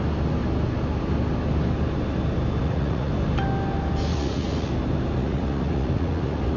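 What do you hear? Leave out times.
Tubular heat setting machine running: a steady mechanical hum and rumble from its motors and fabric rollers.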